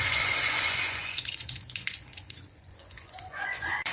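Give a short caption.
Tap water gushing into a plastic colander of bean sprouts.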